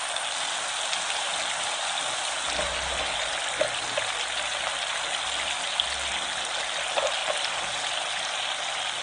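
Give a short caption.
Cooking oil sizzling in a frying pan as potato sticks fry.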